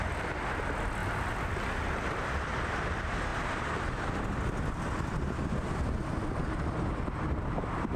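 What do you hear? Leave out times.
Steady road traffic noise from a multi-lane expressway below, an even wash of tyres and engines with a low rumble and no single passing vehicle standing out.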